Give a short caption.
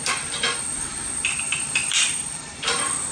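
Small shell casings for a CO2 BB revolver clicking into a speed loader: a few sharp clicks with faint ticks between.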